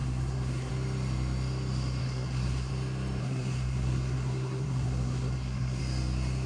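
A loud, steady, low mechanical hum, with a few light clicks of a hand tool near the end.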